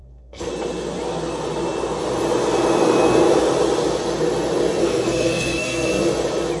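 Dyson V11 cordless stick vacuum switching on under half a second in and running with its floor head on carpet for about six seconds, then cut off just before the end.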